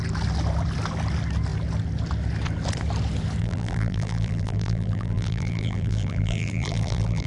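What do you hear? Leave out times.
A flock of seabirds resting on the water calling.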